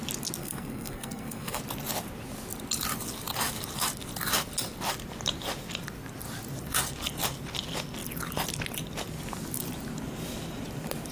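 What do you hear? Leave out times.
Close-miked chewing of crunchy strawberry-coated Pocky biscuit sticks.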